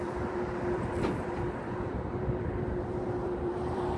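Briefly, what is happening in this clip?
Steady outdoor rumble of engine-like noise, heaviest in the low end, with a faint steady hum running through it.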